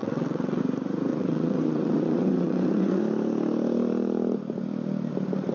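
Motorcycle engine heard from on board while riding, accelerating with its pitch climbing steadily for about four and a half seconds, then dropping off suddenly to a lower, rougher running.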